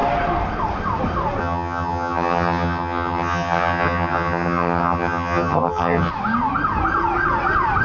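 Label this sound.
siren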